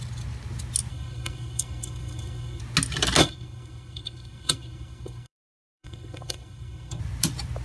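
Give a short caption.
Plastic Snap Circuits kit package shaken.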